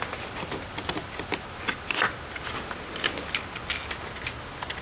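Thin plastic diffuser sheets from an LED TV's backlight being lifted and handled: faint rustling with scattered small clicks, and one sharper click a little over two seconds in.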